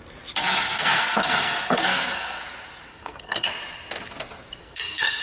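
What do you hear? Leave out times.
Hammer striking a wrench on the fan clutch nut to tighten it.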